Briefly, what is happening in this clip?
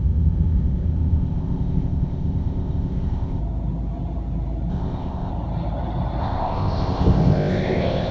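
Strong wind buffeting a car, heard from inside the cabin: a steady low rumble.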